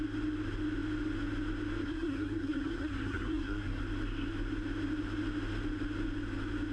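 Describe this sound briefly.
A light single-engine propeller plane's engine and propeller droning steadily in flight, heard from a camera mounted outside the aircraft.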